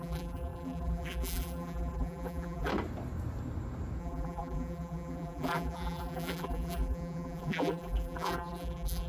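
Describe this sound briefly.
Spark plug wire boots being pulled off the plugs of a minivan's V6 by hand: scattered snaps and clicks.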